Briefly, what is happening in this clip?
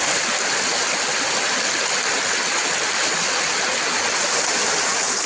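Shallow river rushing over rocks and stones.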